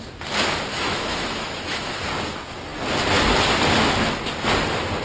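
Pop-up tent's fabric rustling and swishing as the pitched tent is grabbed, lifted and turned around by hand, loudest in the middle.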